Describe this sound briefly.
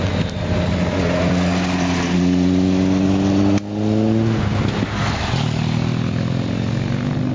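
Car engine heard from inside the cabin, accelerating hard through the gears: its pitch climbs repeatedly.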